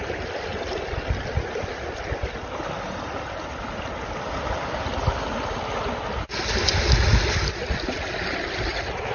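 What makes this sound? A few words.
water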